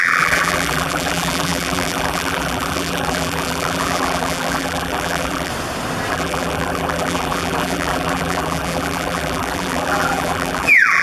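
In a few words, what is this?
myna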